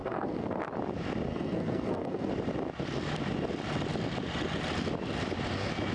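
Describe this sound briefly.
Loud mixed engine noise with a low, pulsing idle.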